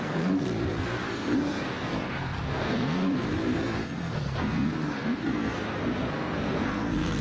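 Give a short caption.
Yamaha YFZ450R's single-cylinder four-stroke engine under race throttle.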